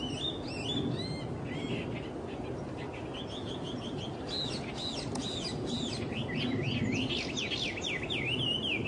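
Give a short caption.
Wambi songbird singing a long, lively run of rapid chirping and trilled phrases, high-pitched, with short breaks between phrases, over a faint steady background hiss.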